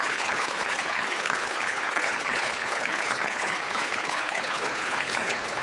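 Crowd applauding, many hands clapping at an even level.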